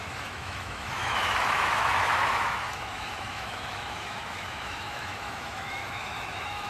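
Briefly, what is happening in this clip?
Football stadium crowd ambience from a match broadcast: a steady din of the crowd.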